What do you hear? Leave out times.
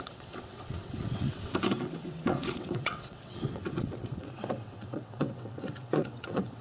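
Hand ratchet with an 8 mm socket clicking in quick runs as it backs out the bolts holding a Subaru fuel pump in the tank, with sharp clinks of metal parts in between.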